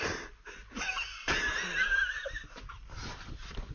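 A person's wordless vocal sounds: breathy, wheezy noises, then a high, wavering whine for about a second, starting one and a half seconds in.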